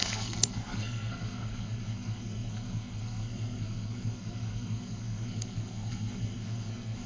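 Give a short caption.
A steady low hum.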